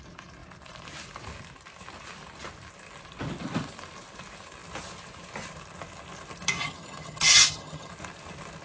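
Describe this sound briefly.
A utensil stirring thick stew in a stainless steel pot over a quiet, steady simmer, with a few short knocks and scrapes of the utensil against the pot.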